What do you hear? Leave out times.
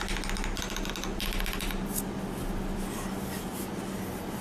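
Typing on a custom o-ring-mounted mechanical keyboard with lubed Cherry MX Red linear switches, a UHMWPE plate and GMK keycaps, keystrokes in quick runs.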